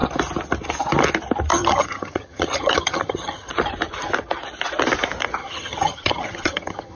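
Food pouch crinkling as a long-handled metal spoon stirs and scrapes thick rehydrated grits inside it: a string of irregular soft clicks, scrapes and rustles.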